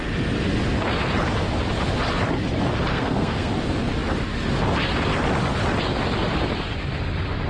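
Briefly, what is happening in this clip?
Snowmobile engine running steadily at travelling speed, with wind buffeting the microphone.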